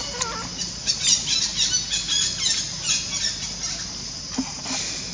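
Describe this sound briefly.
Young long-tailed macaque giving a run of high-pitched, wavering squeals and cries, typical of a distressed baby monkey.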